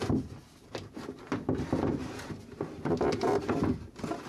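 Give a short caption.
Irregular clicks, knocks and rustling of power cords, plugs and leads being handled and reconnected on a workbench.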